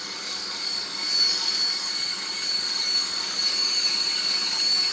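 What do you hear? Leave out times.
Electric stand mixer motor running with a steady whine as its beater works stiff oat cookie dough in a steel bowl.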